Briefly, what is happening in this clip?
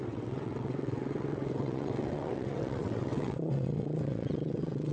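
Motorcycle engine approaching, getting steadily louder.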